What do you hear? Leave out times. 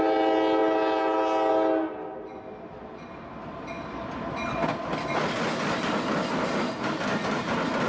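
Air horn of a GE ES44AC diesel freight locomotive blowing three blasts.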